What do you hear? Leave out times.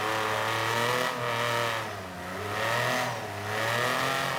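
Rock-crawler buggy's engine revving hard over and over as it climbs a boulder.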